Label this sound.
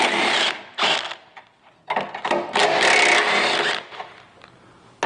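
cordless drill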